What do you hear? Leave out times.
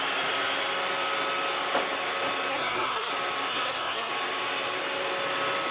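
iRobot Roomba 580 robot vacuum running: a steady whir from its vacuum and brush motors with two faint steady whining tones, and a few light clicks.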